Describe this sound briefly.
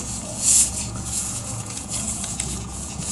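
Origami paper rustling and creasing under the fingers as folded flaps are pressed back into place.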